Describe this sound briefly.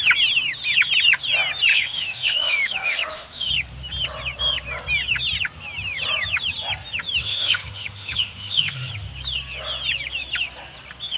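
A flock of young chickens peeping and cheeping without pause, many short high calls each sliding down in pitch, while they feed on leafy greens.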